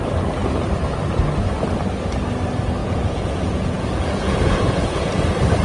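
Sea surf washing and breaking over rocks on a stony shore, with wind buffeting the microphone in a low rumble. A wave breaks against the rocks more loudly near the end.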